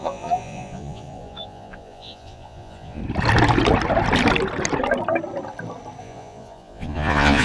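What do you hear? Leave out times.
Scuba diver breathing through a regulator underwater.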